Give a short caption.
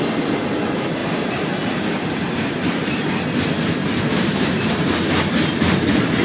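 Freight train cars rolling past at speed: a steady rumble of steel wheels on rail with continual clicking over the rail joints.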